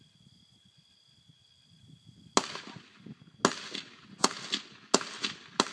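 Five rifle shots from a custom AR-15 in 5.56, fired semi-automatically in quick succession. They begin about two and a half seconds in and come about a second apart or less, the last ones closest together.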